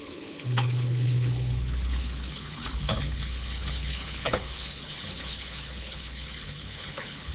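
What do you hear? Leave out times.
Beef, sliced onions and turmeric sizzling as they fry in a non-stick pot, stirred with a wooden spatula that knocks and scrapes against the pot a few times.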